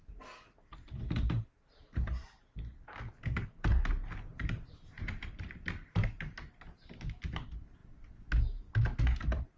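Typing on a computer keyboard: a run of irregular keystrokes, some heavier thunks among them, stopping about nine and a half seconds in.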